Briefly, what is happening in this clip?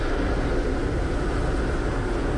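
Truck cab interior noise while cruising on a highway: steady low engine and tyre rumble.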